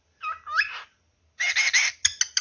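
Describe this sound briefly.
Male cockatiel singing to call his mate.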